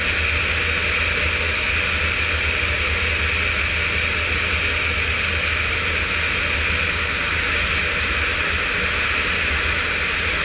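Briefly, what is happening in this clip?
Yakovlev Yak-52's nine-cylinder radial engine and propeller running steadily in flight, a low drone under a loud, steady rush of airflow over a wing-mounted camera.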